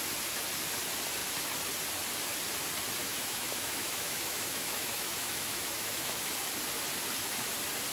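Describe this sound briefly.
Steady rushing of a small waterfall and the fast, muddy, rain-swollen river it pours into, running high and close to flooding.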